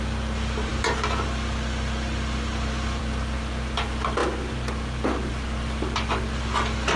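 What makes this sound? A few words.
metal clicks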